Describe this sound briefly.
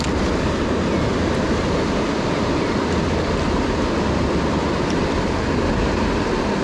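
Steady rushing of flowing river water, with a few faint clicks.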